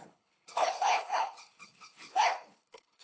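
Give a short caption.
Pug barking at a stuffed toy in a play bow.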